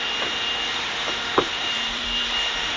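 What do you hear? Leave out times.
Handheld leaf blower blowing pine needles off a metal roof. It whines up and winds down in repeated short bursts.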